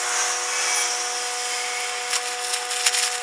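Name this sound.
tent fabric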